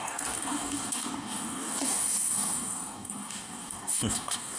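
Scattered clicks, rustles and knocks of a gloved hand and phone brushing against dry branches, with a sharp click about two seconds in and a heavier knock near the end.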